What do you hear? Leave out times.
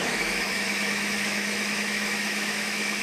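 Quick scraping taps inside the plastic pitcher.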